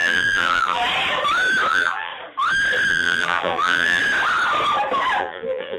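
A young woman screaming in fright at an earwig: long, high-pitched, wavering screams, broken by a short pause about two and a half seconds in and trailing off near the end.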